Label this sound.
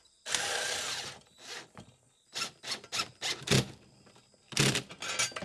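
power drill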